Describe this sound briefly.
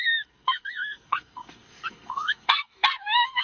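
Chihuahua howling and yipping in a high, wavering voice, a string of short cries and a few longer wails, upset at being left alone in the car.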